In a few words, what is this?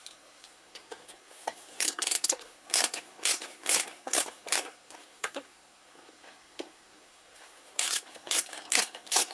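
screwdriver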